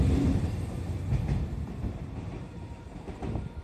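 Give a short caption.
Electric commuter trains running alongside the platform at close range: wheels clattering over rail joints, with a slowly rising motor whine as the trains pick up speed.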